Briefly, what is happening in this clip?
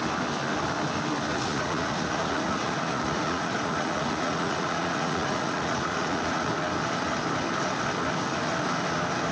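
Web-fed printing press running steadily, the drive and rollers making a continuous mechanical noise as the printed paper web feeds through.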